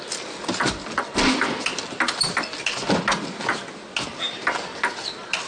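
Table tennis rally: the celluloid ball clicking off the players' bats and the table in a quick, irregular string of sharp ticks, about three a second.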